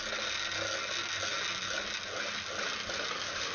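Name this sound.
ceiling fan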